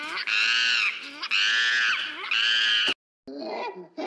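Four high-pitched, monkey-like screeches in quick succession, each rising and falling in pitch. They cut off abruptly about three seconds in.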